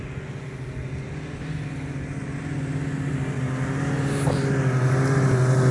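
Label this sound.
engine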